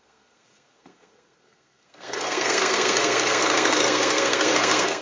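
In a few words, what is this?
sewing machine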